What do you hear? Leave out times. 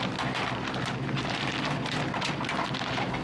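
Hands rummaging through an open cash register drawer: irregular small clicks and rustles over a steady low hum.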